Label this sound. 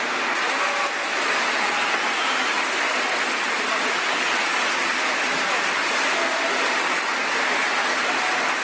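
applause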